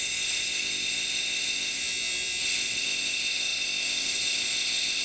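Darex E90 end mill sharpener's motor and grinding wheel running with a steady, high-pitched whine.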